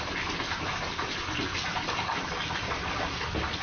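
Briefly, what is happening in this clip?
Kitchen tap running steadily into a sink during dishwashing, with scattered clinks and knocks of dishes.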